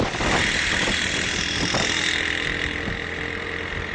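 Motorcycle engine running steadily at road speed, with wind and road noise rushing over the microphone of the moving bike.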